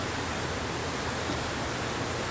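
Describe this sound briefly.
Steady rush of water below a hydroelectric dam, with a low hum underneath.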